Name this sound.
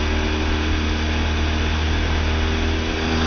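outboard motor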